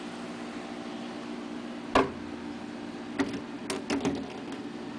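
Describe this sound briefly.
Water-cooled desktop PC running: a steady hum and whir from its cooling fans and pump.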